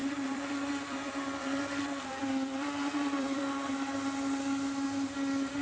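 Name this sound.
RC jet ski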